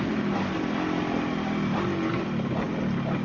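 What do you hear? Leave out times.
Tuk-tuk's small engine running under way, with road noise.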